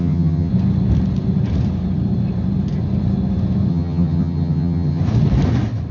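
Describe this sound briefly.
City bus engine running and road noise heard from inside the moving bus, a steady low drone.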